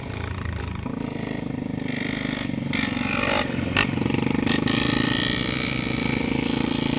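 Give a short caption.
Dirt bike engine under the rider.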